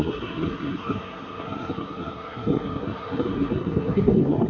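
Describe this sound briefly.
Class 444 Desiro electric multiple unit pulling away, with a steady whine from its traction motors under gusty wind noise buffeting the microphone.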